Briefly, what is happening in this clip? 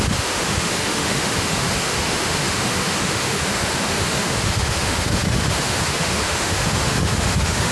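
Steady rushing of a wide, low waterfall pouring in curtains over a rock ledge.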